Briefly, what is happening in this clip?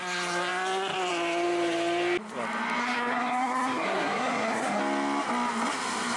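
Rally cars at full throttle one after another, each engine revving high and dropping with gear changes. First comes a BMW 1 Series.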